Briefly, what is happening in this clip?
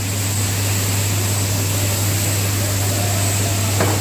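Metal spatulas clinking and scraping on a steel flat-top griddle as shredded cabbage and vegetables sizzle, under a steady low hum.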